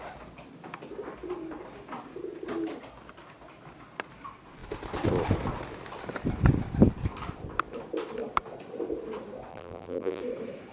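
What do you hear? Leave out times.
Domestic pigeons cooing in low calls.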